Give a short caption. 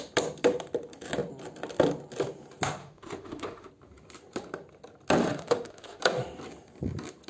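Stiff clear plastic packaging being handled and pried open: many irregular clicks, knocks and crackles of hard plastic.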